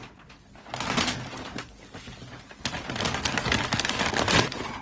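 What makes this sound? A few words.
wrapping paper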